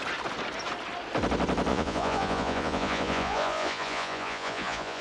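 A rapid burst of machine-gun fire lasting about two seconds, starting just over a second in, amid battle noise with men shouting.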